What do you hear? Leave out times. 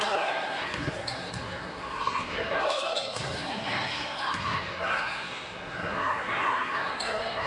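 Basketball dribbling on a gym's hardwood floor, with players and spectators calling out throughout, in a large echoing gymnasium.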